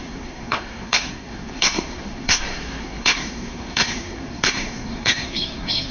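Sharp knocks, about three every two seconds, as the red-hot tang of a hand-forged chhol-dao is driven into its wooden handle, burning its way in; one knock about two and a half seconds in is louder than the rest.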